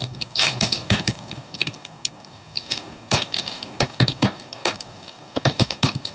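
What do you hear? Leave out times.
Typing on a computer keyboard.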